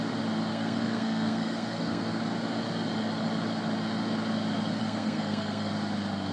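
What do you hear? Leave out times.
A Toyota pickup's engine running hard and steady under load as the truck climbs a steep dirt slope.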